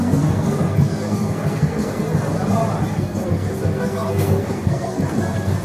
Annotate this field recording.
Drunks - Palermo, una sera qualunque edirolR-09HR (ROMANSOUND)